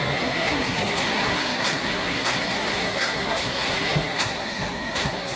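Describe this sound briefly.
London Underground trains running through an open-air station: a steady rumble with repeated clicks as wheels cross rail joints, and a thin wheel squeal.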